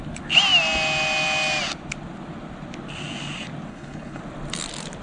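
Cordless drill run with no load, its motor whining for about a second at a steady pitch. A shorter, fainter whir follows about a second and a half later, then a brief rattle near the end.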